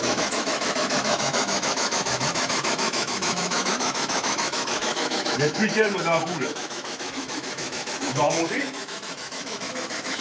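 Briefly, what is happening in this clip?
Continuous rubbing and scraping of fabric against a handheld camera's microphone as the person holding the camera walks.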